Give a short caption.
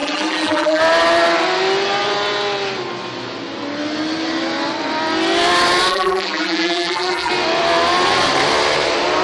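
Superstock race motorcycles going past on the circuit, their engines revving up through the gears, the pitch climbing and dropping back at each shift.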